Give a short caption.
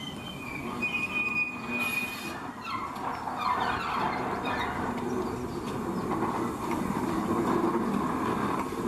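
LMS Royal Scot class 4-6-0 steam locomotive 46100 and its coaches rolling slowly past on a curve.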